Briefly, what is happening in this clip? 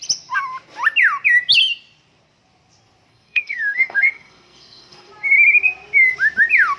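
White-rumped shama singing in three bouts of rapid, varied whistled phrases full of quick sweeping notes, with short pauses between the bouts.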